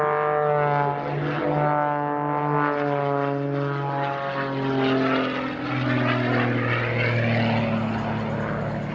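Aerobatic propeller plane's piston engine and propeller running hard, the pitch sliding down over several seconds midway through and then holding lower.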